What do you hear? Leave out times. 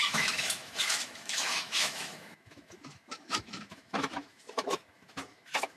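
Kitchen food-prep sounds.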